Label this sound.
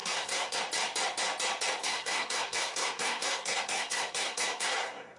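hammer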